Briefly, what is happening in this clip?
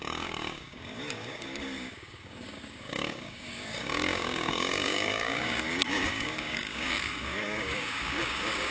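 Motocross dirt bike engine heard from the rider's helmet camera, its pitch rising and falling repeatedly as the throttle is worked through the turns, over a rush of wind noise.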